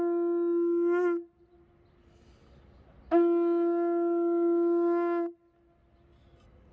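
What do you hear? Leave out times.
Conch shell trumpet blown in two long blasts, each one steady held note with a bright row of overtones.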